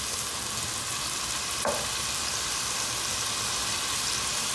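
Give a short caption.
Wooden spoon stirring peas frying in butter in a nonstick pan.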